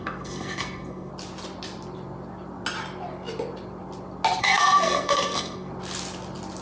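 A spoon scraping and clinking while thick condensed soup is scooped and spread over chicken breasts in a slow cooker: a few soft taps at first, then a louder run of clinks and scrapes about four and a half seconds in.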